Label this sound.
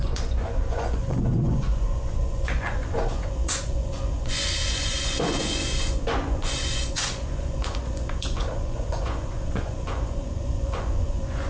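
pump sprayer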